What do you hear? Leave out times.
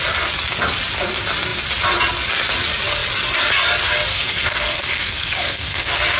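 Food sizzling on a hot hibachi griddle while a spatula stirs and scrapes it, with scattered scrapes and clicks over the steady frying hiss.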